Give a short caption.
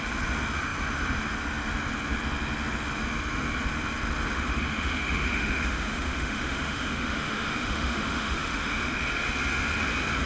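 Small vintage motorcycles running steadily at cruising speed in a column, their engine drone mixed with wind rushing and buffeting on the microphone.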